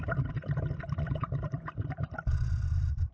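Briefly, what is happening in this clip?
A diver breathing underwater through a Blu3 Nemo hookah regulator.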